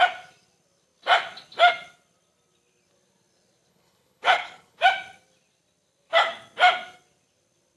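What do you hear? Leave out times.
A dog barking off-screen: seven short barks.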